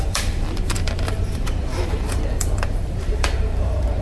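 Clear plastic food packaging being handled, with a scatter of small sharp crackles and clicks as the clamshell lid is fingered, over a steady low hum.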